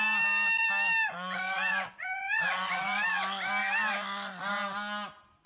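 Geese honking: one long call, then a rapid run of shorter honks that rise and fall in pitch, trailing off near the end.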